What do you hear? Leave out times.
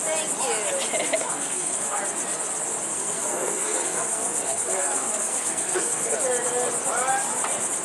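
A steady, high-pitched insect chorus: a continuous, finely pulsing buzz from the surrounding vegetation.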